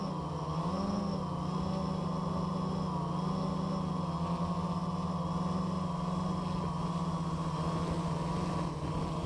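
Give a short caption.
Blade 350 QX quadcopter's electric motors and propellers humming steadily as it flies low and sets down.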